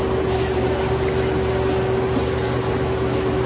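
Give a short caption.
Steady hum of restaurant kitchen equipment with one constant mid-pitched tone.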